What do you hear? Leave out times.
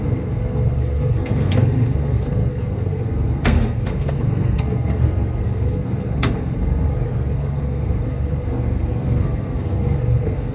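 Steady low hum from the stove, with metal tongs clicking and scraping against a frying pan as spaghetti, cabbage and bacon are tossed.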